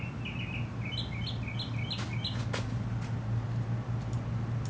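A small bird chirping in quick repeated series, the notes stepping between two pitches before stopping about two and a half seconds in, over a steady low hum. A couple of light clicks come from the plastic net cup being handled on the bucket lid.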